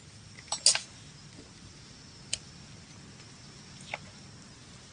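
A few light clicks of a metal fork on the cast-iron pan as it digs into a baked gratin: a quick double click about a second in, then single clicks about halfway through and near the end, over a faint steady background.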